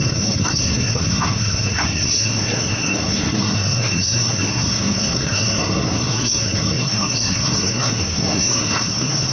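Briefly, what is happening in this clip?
Insects chirring steadily in a high, unbroken drone.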